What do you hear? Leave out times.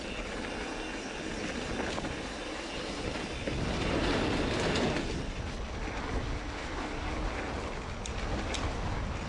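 Mountain bike being ridden along a dirt trail: a steady rushing rumble of tyres and moving air.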